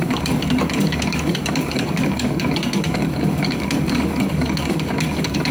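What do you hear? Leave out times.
Hand-turned bat rolling machine pressing a composite baseball bat between its rollers, a steady mechanical whir with fast clicking.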